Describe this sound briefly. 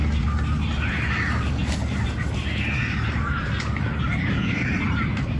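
A colony of roosting waterbirds calling: many overlapping squawking calls, one after another, with a steady low rumble underneath.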